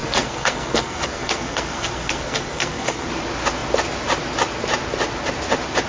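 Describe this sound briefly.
Grooming brush working through an Angora rabbit's belly wool in short quick strokes.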